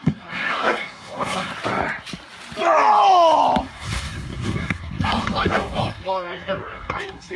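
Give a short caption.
Wrestlers' bodies thudding and slapping on a backyard ring mat amid excited shouting voices.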